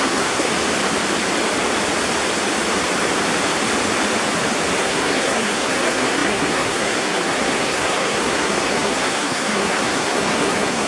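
Waterfall: a steady, even rush of water pouring down a rock face.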